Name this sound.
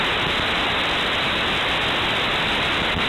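microphone noise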